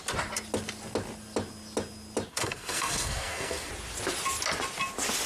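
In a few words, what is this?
fuel pump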